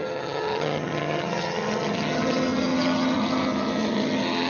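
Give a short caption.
The OS 61cc two-stroke petrol engine of a Phoenix P-51D Mustang RC model, turning a 22x10 propeller in flight.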